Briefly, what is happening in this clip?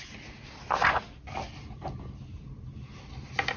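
Magazine pages being turned by hand: paper rustling and flapping in short bursts.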